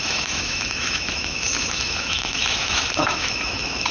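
Wood campfire crackling, with irregular sharp pops as the burning sticks are poked and stirred with a stick.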